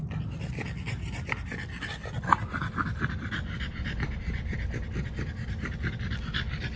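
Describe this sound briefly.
French Bulldog puppy panting rapidly and steadily.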